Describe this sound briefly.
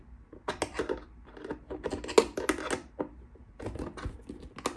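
A small metal wrench tightening a nut onto a 6 mm push-in pneumatic fitting through the wall of a thin plastic storage box. It makes irregular clicks, knocks and scrapes of metal on plastic.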